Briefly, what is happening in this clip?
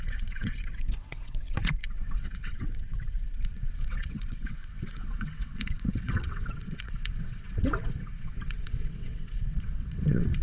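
Underwater sound picked up by a submerged camera: a low, muffled rumble of moving water, with swishes and bubbling from a swimmer's hand and fin strokes and scattered sharp clicks and knocks.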